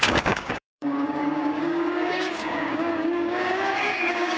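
Clatter of a bicycle crash on the road, cut off abruptly within the first second. Then a rally car's engine running at high, steady revs, its pitch rising slightly as the car comes on.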